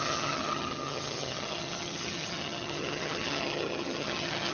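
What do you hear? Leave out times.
Double-stack intermodal well cars rolling past at speed: a steady loud rumble of steel wheels on rail with a regular clatter, and repeated short falling wheel squeals.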